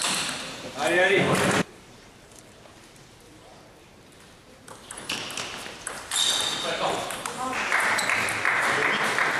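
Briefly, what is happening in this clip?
Table tennis rallies: the ball clicking back and forth between bats and table in quick exchanges, four rallies in all. Most end in a loud burst of shouting and cheering.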